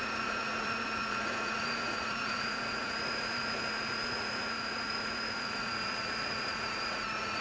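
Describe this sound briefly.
Electric motor and propeller of a foam RC plane whining steadily in flight, picked up by the onboard camera, with a high tone that shifts slightly in pitch a few times.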